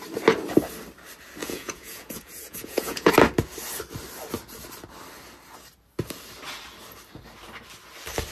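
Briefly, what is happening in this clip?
Close-up packing sounds: a paper card and a cardboard shipping box are handled on a table.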